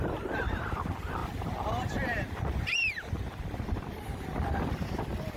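Wind buffeting the microphone over the wash of breaking surf. Short high voice-like calls come and go, the loudest an arched squeal about two and a half seconds in.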